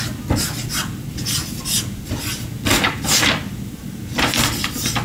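Felt-tip marker writing on a paper chart pad: a string of short strokes, about two a second, as letters are drawn.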